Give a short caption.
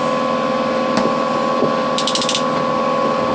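PEX crimp pliers working a crimp ring onto PEX tubing.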